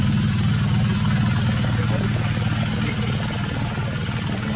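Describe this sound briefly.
A motor engine running steadily with a low hum and a hiss over it, slowly getting quieter.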